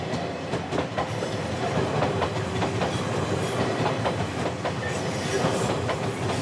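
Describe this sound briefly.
Level-crossing warning bell ringing in a steady repeating beat.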